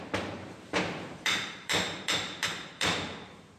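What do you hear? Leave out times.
Hand hammer striking the centrifugal pump's V-belt pulley and shaft, knocking the pulley off without a puller.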